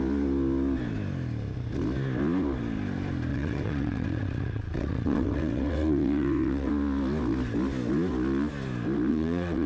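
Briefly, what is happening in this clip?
KTM four-stroke motocross bike ridden hard, heard close up from on the bike. The engine revs rise and fall over and over as the rider opens and closes the throttle and shifts through the track's sections.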